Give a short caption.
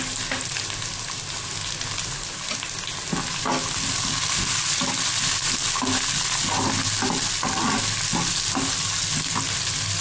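Chopped onions, curry leaves and green chillies frying in hot oil with cumin and mustard seeds: a steady sizzle.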